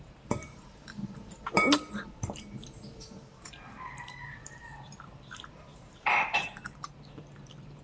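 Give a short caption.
A child eating black bean noodles with a fork: chewing and slurping.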